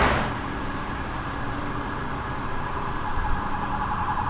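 Crickets chirping in an even rhythm, about three chirps a second, over a low rumble of road traffic; a passing vehicle fades out at the very start.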